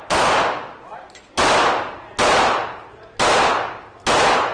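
Five pistol shots at an uneven pace, each followed by a long echo off the walls of an indoor range.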